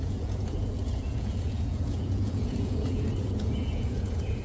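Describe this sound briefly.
Forest ambience in light rain: scattered raindrop ticks over a steady low rumble, with a run of short, high bird chirps repeating through most of it.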